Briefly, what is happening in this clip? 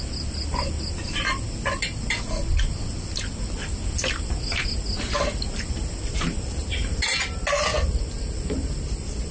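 Spoon and fork clinking and scraping on ceramic plates and bowls: scattered light clicks with a few louder clatters, over a steady high drone of insects.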